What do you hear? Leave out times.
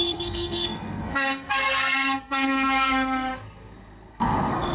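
Lorry horns sounding in runs of short blasts and a few longer ones, mostly on one pitch with a higher-pitched horn in between, over the noise of passing traffic.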